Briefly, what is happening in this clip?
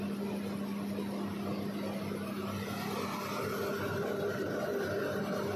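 Five-fan seed gravity separator running steadily: its blower fans and oscillating deck make a constant machine hum with a steady low tone.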